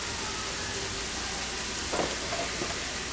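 Chopped onions and garlic sizzling steadily in melted butter in a pan on high heat.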